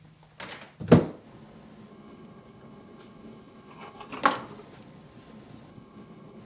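Two sharp snaps or clicks about three seconds apart, the second followed by a short rustle: small objects being handled close up.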